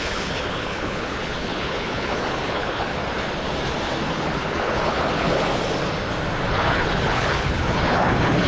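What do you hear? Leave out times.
Jet engines of an Airbus A350-900 (Rolls-Royce Trent XWB turbofans) running steadily as the airliner comes in to land.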